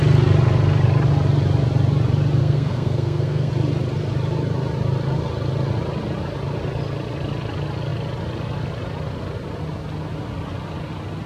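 A low engine hum, steady in pitch, fading gradually as it moves away.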